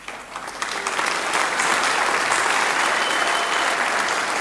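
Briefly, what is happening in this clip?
Audience applauding.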